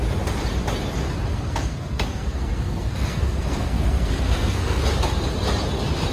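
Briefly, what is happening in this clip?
New York City subway train running on the tracks.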